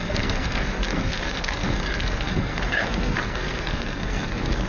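Heavy rain falling on a moving car's windshield and roof, with scattered drop ticks over the steady low rumble of tyres on a wet road.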